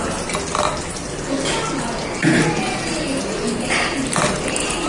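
Thick tamarind curry being ladled into a steel bowl: faint wet drips and plops, with a few small taps and one sharp metal clink about halfway through.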